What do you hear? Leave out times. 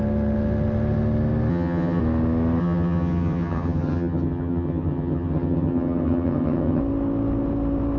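Scooter engine pulling under acceleration.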